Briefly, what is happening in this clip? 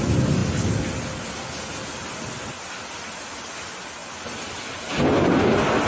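Heavy rain falling steadily, with rolls of thunder.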